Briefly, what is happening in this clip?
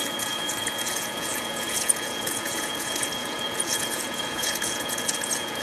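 A lathe drilling a 1-3/4-inch hole into solid 6061 aluminium with a Kyocera indexable drill at about 450 RPM, with through-coolant. The cut holds a steady high whine under a constant scatter of small crackles.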